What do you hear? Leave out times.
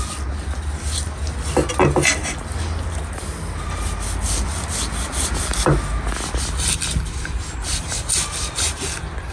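Large kitchen knife slicing through raw beef heart on a wooden cutting board: repeated short rasping strokes of the blade through the meat.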